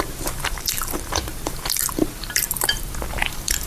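Close-miked eating sounds: chewing a mouthful of instant noodles, with many short, irregular wet clicks.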